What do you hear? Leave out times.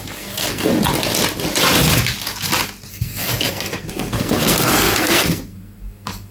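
Packaging rustling and crinkling with small clicks and knocks as plastic DVD cases are handled and lifted out of a parcel.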